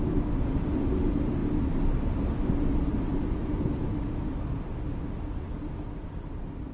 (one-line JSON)
{"title": "Puerto Yartou, Región de Magallanes y de la Antártica Chilena, Chile - storm log - puerto yartou breeze", "date": "2019-03-12 11:09:00", "description": "Light breeze at Poerto Yartou shore, wind SW 2 km/h.\nThe son of Swiss immigrants, Alberto Baeriswyl Pittet was founding in 1908 the first timber venture in this area: the Puerto Yartou factory.", "latitude": "-53.89", "longitude": "-70.14", "altitude": "7", "timezone": "America/Punta_Arenas"}